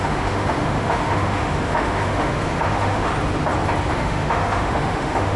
körnerstr., ubahn / subway - 1st floor below street level
subway, friday night